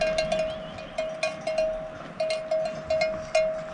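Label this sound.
cowbell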